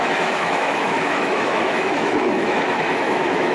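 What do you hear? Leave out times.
Passenger train running on the rails, heard from inside the rear end of the last coach: a steady, loud noise of wheels on track.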